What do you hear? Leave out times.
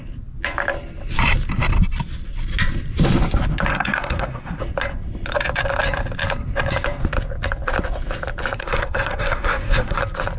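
Irregular small clicks, scrapes and rubbing of hands working metal parts in a cramped engine bay: fitting the new oil filter's cover and its screws.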